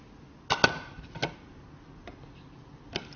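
A few sharp knocks and clinks of kitchen bowls and a mesh strainer being handled and set down on a counter while draining cut vegetables: a cluster about half a second in, the loudest, another shortly after, and one more near the end.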